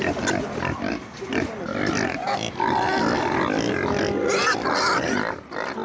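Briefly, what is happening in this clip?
A group of pigs grunting continuously while they root in the soil of their pen.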